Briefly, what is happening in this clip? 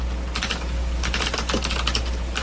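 Computer keyboard typing.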